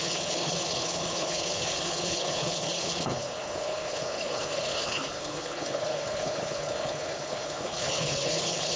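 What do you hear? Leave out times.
Myford ML7 lathe running with a steady motor and belt-drive hum while its spindle disc brake is worked by hand; a few sharp clicks come from the brake lever and caliper, and the high hiss drops away and returns several times.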